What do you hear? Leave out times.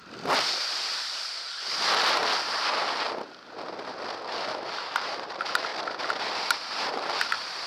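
Air rushing over the camera's microphone during parachute canopy flight, swelling and easing in gusts.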